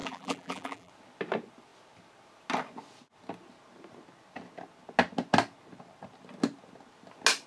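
Trolls Poppy's Coronation Pod, a hard plastic toy playset, being folded shut by hand: a series of separate plastic clicks and knocks as its curved halves are pushed together, with the louder ones in the second half.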